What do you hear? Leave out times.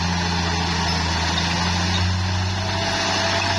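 Bulldozer's diesel engine running hard as it pushes dirt, its deep note dipping and climbing back several times.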